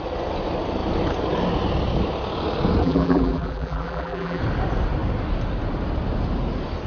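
Wind rushing and buffeting over an action camera's microphone on a moving bicycle, over the hum of street traffic. A single short knock near the end.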